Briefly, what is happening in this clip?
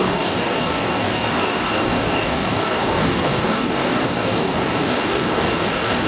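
International FZ right-angle folder gluer running empty: a steady mechanical whir over a low hum, with a faint high whine that comes and goes.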